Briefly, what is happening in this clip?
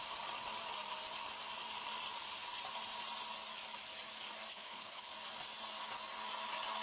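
ORPAT 1600-watt, 22,000 rpm blender with a stainless-steel jar running flat out, grinding whole dried turmeric roots into powder: a steady whine over a loud hiss.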